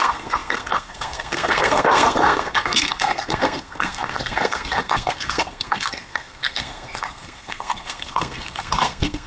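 A dog crunching and chewing raw vegetables, red cabbage and broccoli: a run of short, sharp crunches and bites.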